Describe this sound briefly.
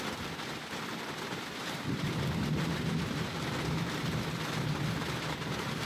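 Steady rain of a thunderstorm.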